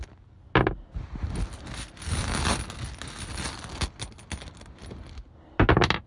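Tarot tiles being rummaged and drawn by hand: rustling and small clinks of the tiles knocking together, with one sharp clack about half a second in and a quick run of clacks near the end.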